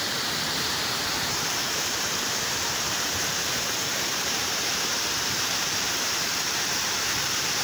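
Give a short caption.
Small waterfall: shallow water spilling in several streams over a low rock ledge and splashing into a pool below, a steady rushing sound.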